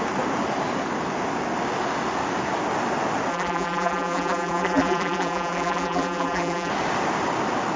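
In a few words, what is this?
ambient noise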